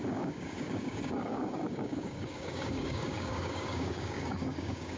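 Kubota combine harvester running steadily while it harvests rice: a continuous diesel engine hum with the machine working under load.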